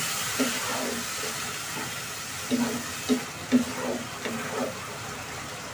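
Wooden spatula stirring wet onion-and-spice masala in a nonstick pan, a run of soft scraping strokes in the middle, over a faint steady sizzle that slowly fades. The masala is being cooked down with a splash of water.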